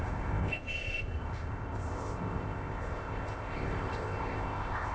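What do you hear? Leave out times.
Steady rumble of motorcycle riding and road traffic.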